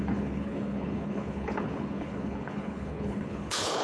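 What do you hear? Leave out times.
Steady hum of an indoor range's ventilation.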